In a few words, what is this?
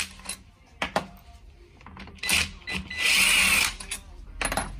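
cordless ratchet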